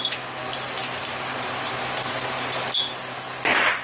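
Light metallic clicks and clinks, about a dozen in irregular succession, as a steel head bolt is started by hand through the cylinder head of a Kohler engine, with a brief scuffing noise about three and a half seconds in.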